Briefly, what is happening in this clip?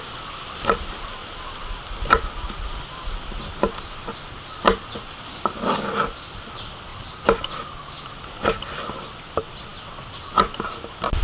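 Kitchen knife cutting a head of broccoli into florets on a wooden chopping board.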